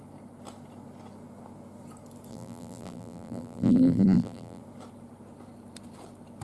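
A man chewing a crispy air-fried chicken wing, with faint scattered crunches, and a short hummed "mmm" with two peaks about three and a half seconds in.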